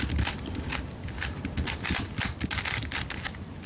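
Plastic clacking of a non-ridged Dayan Megaminx as its faces are turned quickly, many sharp clicks a second in uneven runs with a short lull near the end.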